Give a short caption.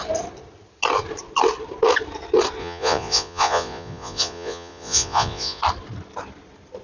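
Close-miked chewing and crunching as a person eats crisp fried gourami and raw green vegetables.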